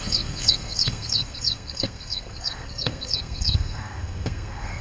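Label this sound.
animal call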